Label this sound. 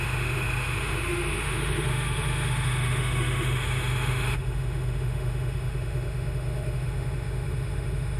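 ship engine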